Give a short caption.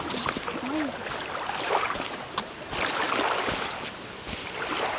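Small lake waves washing onto a sandy shore, coming in several rising and falling swells.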